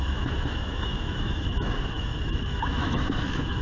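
Low, steady rumble of wind on the microphone with faint water sounds around a kayak, and a few faint clicks.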